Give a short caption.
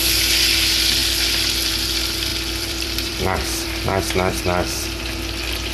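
Mahi-mahi steaks sizzling in butter and olive oil in a stainless steel frying pan.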